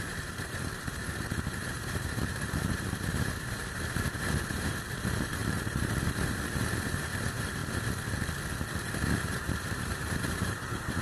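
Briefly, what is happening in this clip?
Motorcycle riding at steady highway speed: a Suzuki Bandit's engine running under a constant, gusting rush of wind on the microphone, with strong crosswind gusts buffeting the rider.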